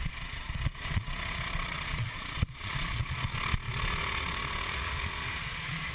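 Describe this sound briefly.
Modified 196cc Honda GX200-based single-cylinder four-stroke kart engine running hard on track, its note rising and falling as the kart accelerates and slows for corners, with wind rumbling on the onboard microphone.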